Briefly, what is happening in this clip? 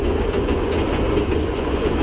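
Kurobe Gorge Railway narrow-gauge train running through a tunnel, heard loud and steady from inside an open-sided carriage: the wheels on the rails and the car's running noise.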